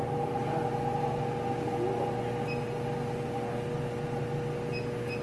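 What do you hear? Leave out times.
Steady machinery hum with a constant mid-pitched tone.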